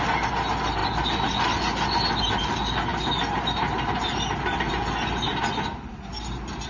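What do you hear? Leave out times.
Crawler bulldozer working: its diesel engine running under load with a steady clanking clatter of steel tracks and rock as it pushes fill.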